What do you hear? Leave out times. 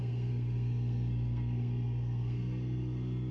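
Kubota KX015-4 mini excavator's small diesel engine running while its hydraulics work the boom, arm and bucket.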